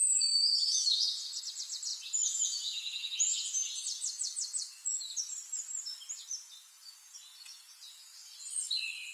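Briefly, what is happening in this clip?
Songbird singing.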